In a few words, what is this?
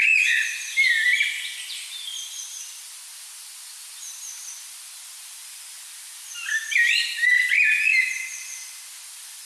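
songbird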